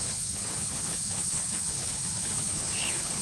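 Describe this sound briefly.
Steady outdoor background noise.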